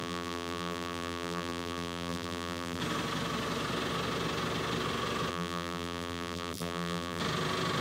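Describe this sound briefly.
Telescopic handler's diesel engine running steadily.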